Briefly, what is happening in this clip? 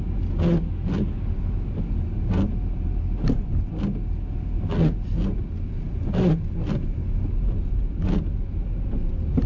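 Steady engine and road rumble inside a moving car's cabin.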